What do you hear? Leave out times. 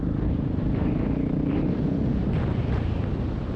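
KTM 500 EXC dirt bike's single-cylinder four-stroke engine running under load on rough trail, with scattered knocks and wind buffeting the microphone.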